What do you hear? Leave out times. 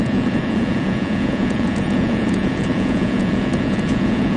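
Cummins ISL9 inline-six diesel engine of a NABI 40-SFW transit bus, heard from inside at the rear of the bus, running steadily with a deep drone.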